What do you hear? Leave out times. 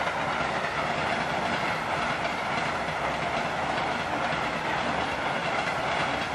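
A long freight train of hopper wagons rolling past close by: a steady, loud noise of steel wheels running on the rails, unbroken throughout.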